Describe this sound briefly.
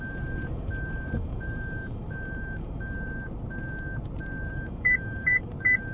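Car running with a low engine and road rumble.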